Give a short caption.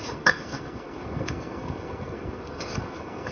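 Metal spoons clinking and scraping against stainless steel plates as noodles are scooped and eaten, in irregular clinks.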